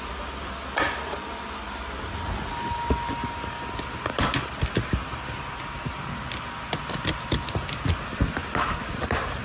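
Plastic DVD case and disc being handled: a series of sharp clicks and taps, one loud snap about half a second in, then a cluster of clicks around four and a half seconds in and more near the end.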